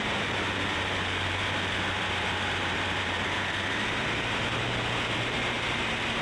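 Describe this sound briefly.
Electric motor and propeller of an RC Super Cub float plane in flight, heard loud and close from on board, a steady hum and whine over a rushing noise.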